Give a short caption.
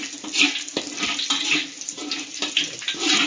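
Chopped garlic chives sizzling in hot oil as they are stir-fried, with a spatula scraping and knocking against the pan again and again.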